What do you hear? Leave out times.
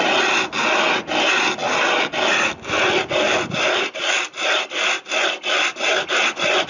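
A sandpaper-wrapped wooden block rubbed back and forth by hand over a Gibson Les Paul's wooden headstock. After a quiet start.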